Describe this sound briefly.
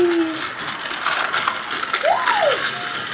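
Battery-powered TrackMaster toy engine running along plastic track, its small motor and gears giving a steady ratcheting whirr.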